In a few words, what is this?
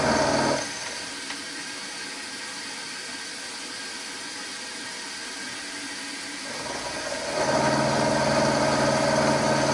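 milling machine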